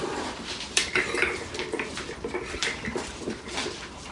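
Kittens playing with small ball toys: scattered light taps, clicks and clatter of paws and toys on a mat and wooden floor.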